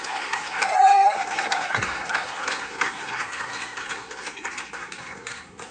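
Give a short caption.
Audience in a theatre applauding, with voices calling out and cheering over the clapping.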